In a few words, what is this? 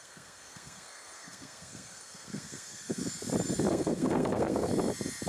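wind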